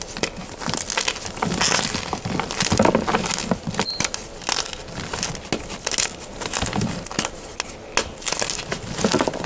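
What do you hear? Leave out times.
Blocks of crunchy gym chalk crushed and crumbled between the fingers: a dense, irregular run of crisp crunches and crackles as the blocks break and the crumbs grind together.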